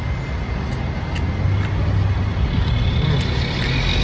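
A car engine running with a low, steady hum that grows louder toward the end, as if a vehicle is moving close by.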